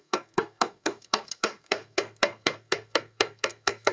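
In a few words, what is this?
wood chisel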